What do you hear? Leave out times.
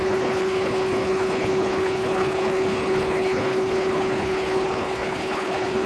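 A vacuum-type electric machine running steadily: a single constant hum over a rush of air, swelling a little now and then.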